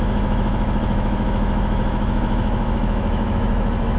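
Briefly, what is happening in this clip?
1971 Peterbilt 359's diesel engine heard from inside the cab while driving.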